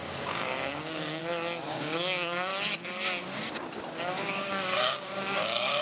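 Engines of small autocross race cars revving hard on a dirt track, their pitch rising and falling as they accelerate and shift, with more than one engine heard at once.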